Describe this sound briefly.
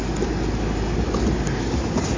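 A steady low machine drone.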